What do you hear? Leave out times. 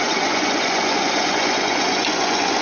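The scale locomotive's 16 hp Briggs & Stratton industrial V-twin engine idling steadily.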